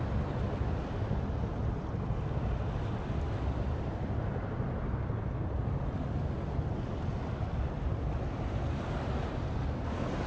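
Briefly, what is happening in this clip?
Sea water washing against the shore, with wind on the microphone.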